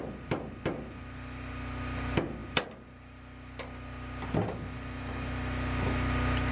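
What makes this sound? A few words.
angle grinder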